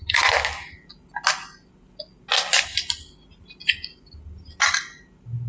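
Thin plastic wrapping being pulled off a new smartphone, crinkling in a series of short, sharp crackles roughly one a second.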